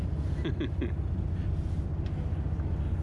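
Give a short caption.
Boat engine running at idle, a steady low drone.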